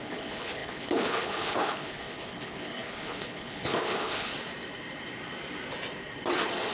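A metal spoon scooping salt from a plastic tub and tipping it into a stainless steel pot of water, clinking sharply four times, over a steady faint hiss.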